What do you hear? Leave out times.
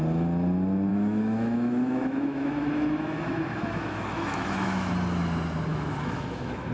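BMW E30 slalom car's engine revving hard, its pitch climbing and falling again and again as the driver accelerates and lifts between the cones.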